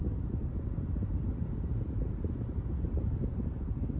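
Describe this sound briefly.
Steady low rumble of a car in motion heard from inside the cabin: tyre, engine and wind noise while cruising on a highway, unchanging throughout.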